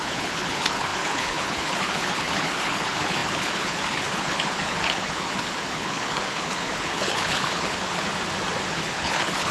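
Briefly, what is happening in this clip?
Steady rushing of a waterfall and its stream.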